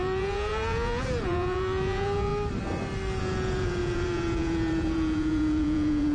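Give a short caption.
Honda CBR250RR's high-revving 249 cc inline-four engine under way through the gears.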